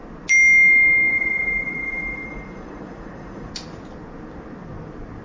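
A phone's text-message notification chime: one clear bell-like ding that rings out and fades over about two seconds. A brief faint high tick follows near the end.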